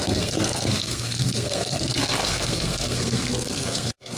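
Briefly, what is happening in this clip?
Pangas fish fat sizzling and crackling in hot oil in a pan as it renders out its oil, with constant sharp pops and spatter.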